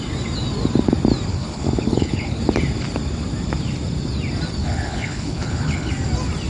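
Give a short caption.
Outdoor ambience of many small birds chirping, quick short falling calls throughout, over a steady low background rumble and a steady high insect-like hum. A few sharp knocks stand out.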